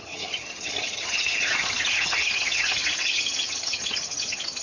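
Hot cooking oil sizzling and crackling in a metal kadai as a utensil is dipped into it. The sizzle starts abruptly and stays dense and steady.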